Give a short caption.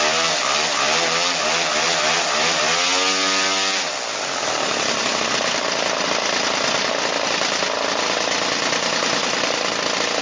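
Converted Ryobi two-stroke strimmer engine running flat out with a propeller on it.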